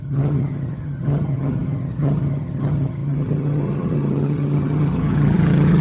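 Motor-vehicle engine running and revving, its pitch and loudness climbing through the second half.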